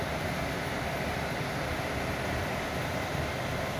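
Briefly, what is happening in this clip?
Mercedes-Benz O500U city bus's rear-mounted diesel engine running as the bus drives, heard inside the cabin along with road noise.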